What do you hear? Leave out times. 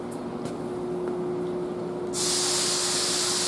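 Steady shop hum.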